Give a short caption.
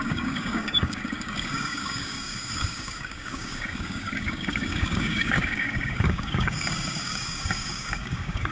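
Underwater sound picked up through a GoPro's waterproof housing while diving.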